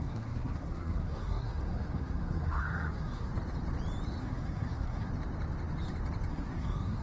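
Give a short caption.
Birds calling outdoors over a steady low hum.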